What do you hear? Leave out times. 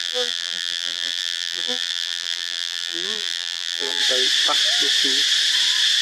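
Steady insect chorus, a high, even buzzing drone. Faint, brief pitched sounds come now and then.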